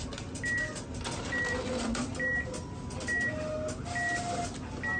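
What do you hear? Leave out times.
ATM cash dispenser clattering and knocking as it delivers banknotes.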